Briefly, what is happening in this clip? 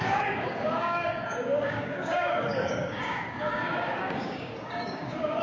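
Basketball being dribbled on a hardwood gym floor, with repeated sharp bounces and short high sneaker squeaks as players run the court. Players and spectators call out over it, all echoing in a large gym.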